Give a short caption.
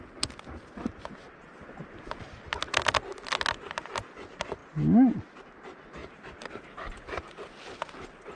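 A German Shepherd dog panting hard, with a few short voiced sounds rising and falling in between.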